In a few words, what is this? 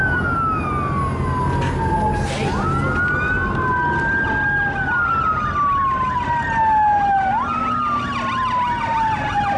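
siren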